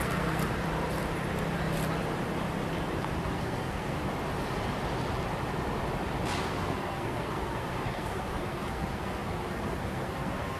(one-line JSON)
{"title": "新湖漁港, Jinhu Township - In the fishing port", "date": "2014-11-03 16:09:00", "description": "Birds singing, In the fishing port, Aircraft flying through\nZoom H2n MS+XY", "latitude": "24.43", "longitude": "118.41", "altitude": "8", "timezone": "Asia/Taipei"}